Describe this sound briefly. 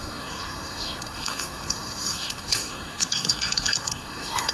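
Birds chirping in the background, with scattered short, sharp clicks.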